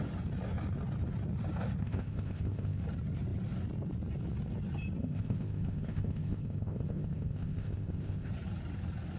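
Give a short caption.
Diesel engine of a Cat 320D excavator working close by while loading a dump truck, with a few knocks.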